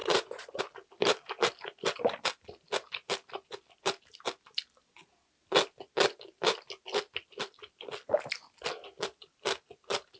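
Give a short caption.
Close-miked eating of instant ramyun noodles.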